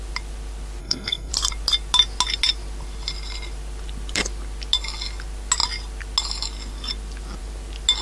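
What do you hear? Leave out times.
Spoon clinking against a soup bowl as the last of the soup is scooped up: a string of irregular sharp clinks.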